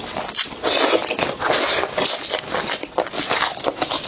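A cooked crab leg's shell being cracked and pulled apart by hand close to the microphone, giving an irregular run of crisp cracks and crackles, with chewing.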